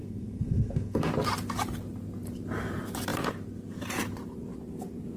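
Printed card diorama pieces being handled and pressed onto a base board: a soft thump about half a second in, then crackling and rustling of the stiff card as it is folded and slid into place, over a steady low hum.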